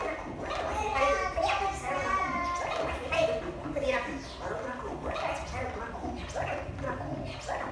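A woman's wordless improvised vocalizing into a microphone: quick, broken voice sounds that slide up and down in pitch, with no words.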